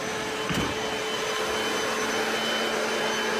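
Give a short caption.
Hoover FloorMate wet hard-floor cleaner running steadily with a steady motor whine as it is pushed over a wood floor.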